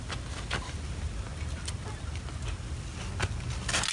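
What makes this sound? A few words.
rustling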